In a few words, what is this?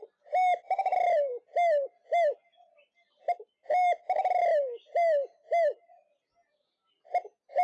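spotted dove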